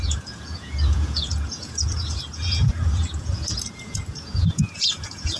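Scattered short, high chirps from a flock of sparrows. Under them is a low rumble, with a few short low thumps, the loudest about four and a half seconds in.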